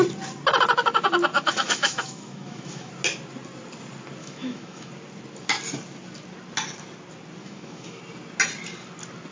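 A brief, rapidly pulsing high call about a second in, then a few light, scattered clicks of a metal fork against a plate of pasta.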